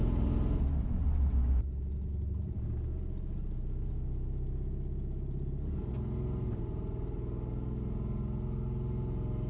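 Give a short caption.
Cammed small-block Chevy V8 with long-tube headers and a loud aftermarket exhaust, heard from inside the cab of a 1983 Chevy C10 pickup while driving.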